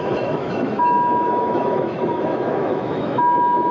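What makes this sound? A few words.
crossing bell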